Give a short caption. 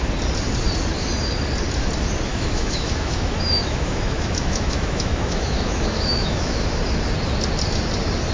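Small forest birds chirping and twittering in short, high calls over a faint, steady low wind rush.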